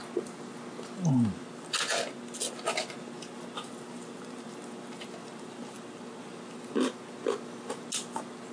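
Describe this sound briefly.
A person eating close to the microphone: chewing, biting and wet mouth clicks come in scattered spells.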